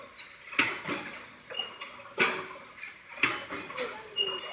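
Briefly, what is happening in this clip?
Automatic wire mesh welding machine running through its cycle.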